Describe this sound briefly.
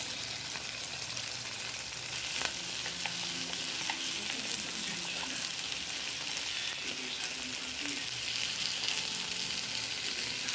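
Spaghetti sauce sizzling in a hot frying pan as a steady hiss, stirred with a metal spatula that clicks and scrapes against the pan now and then.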